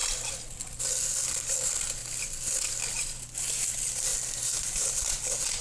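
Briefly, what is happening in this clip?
Dried spearmint stems and leaves crackling and rustling as they are crushed and pushed down into a small crock pot by hand, a dense run of small irregular crackles.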